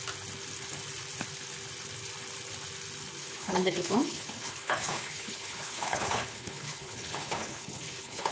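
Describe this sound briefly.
Mushroom chukka sizzling in a steel kadai with a steady hiss, the gravy cooked nearly dry so the masala is frying.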